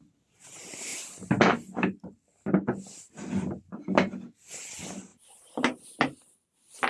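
Short wooden slats knocking and scraping as they are set down and slid across a flat board, with several sharp knocks of wood on wood between stretches of sliding.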